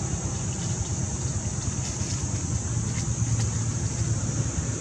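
Steady outdoor background noise: a low rumble under a constant high hiss, with no animal calls standing out.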